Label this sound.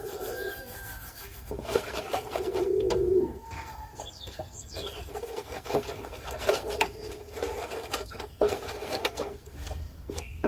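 dove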